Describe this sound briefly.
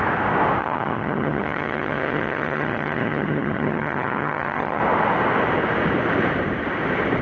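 Wind buffeting the microphone, rising and falling in gusts, with ocean surf behind it.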